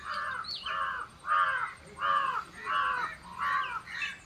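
A crow cawing over and over, about one caw every half second or so, with smaller birds chirping higher up.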